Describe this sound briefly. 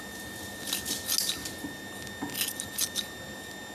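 Raw peeled shrimp being cut into pieces with a blade: a handful of short, sharp cutting clicks.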